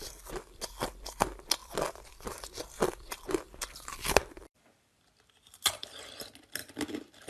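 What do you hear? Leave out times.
Close-miked biting and chewing of hard ice.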